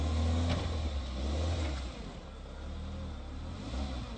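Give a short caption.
Peugeot 405 sedan's engine revving up and down in several pulls as the car moves slowly over muddy dirt.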